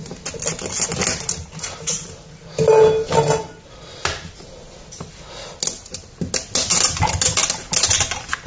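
A kitchen knife scoring the hard shells of raw chestnuts on a wooden cutting board: bursts of crisp cutting clicks and scrapes, with a louder knock about three seconds in.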